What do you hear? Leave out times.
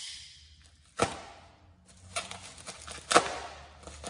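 Cardboard shipping box and packing paper being handled during unpacking: about six sharp clicks and rustles at irregular intervals, each trailing off quickly.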